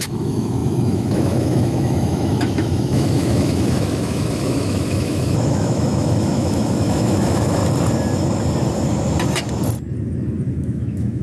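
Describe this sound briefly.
Steady low rumbling noise throughout, with a few scattered sharp clicks.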